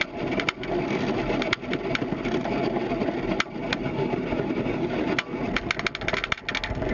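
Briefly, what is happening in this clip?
Iceboat under sail on lake ice: a loud, steady rumble of the runners on the ice, with frequent clicks and rattles from the boat's rigging and frame.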